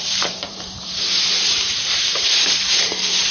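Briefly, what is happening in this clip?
Soft rustling hiss with a few scattered light clicks and knocks, over a faint steady low hum.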